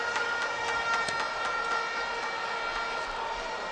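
Ballpark crowd background noise with steady sustained tones held over it and a few faint clicks.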